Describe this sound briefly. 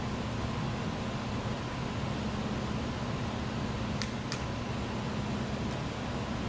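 Steady hum and whoosh of a fan or air-handling unit.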